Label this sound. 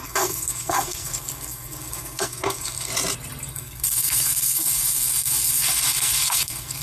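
water tap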